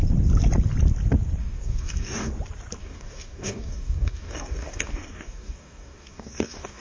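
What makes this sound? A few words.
wind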